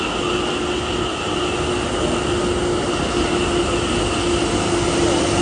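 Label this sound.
train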